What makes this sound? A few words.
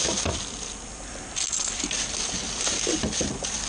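fish handling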